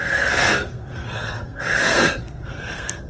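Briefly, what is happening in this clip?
A person blowing hard by mouth across wet acrylic pour paint to spread it into a bloom.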